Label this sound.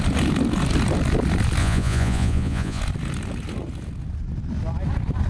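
light aircraft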